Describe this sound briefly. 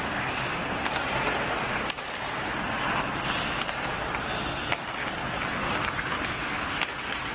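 Ice hockey in play: skates scraping and carving on the ice, with a number of sharp clacks of sticks and puck scattered through it.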